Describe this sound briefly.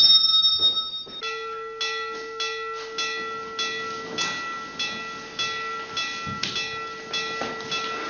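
A wake-up bell ringing.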